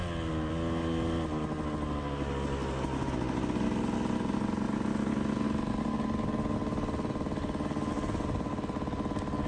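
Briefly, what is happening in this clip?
Dirt bike engine running under the rider at a steady cruising speed.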